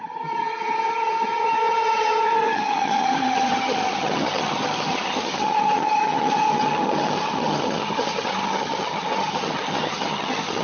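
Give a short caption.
Electric locomotive's horn sounding a long multi-tone blast that drops in pitch as it passes close.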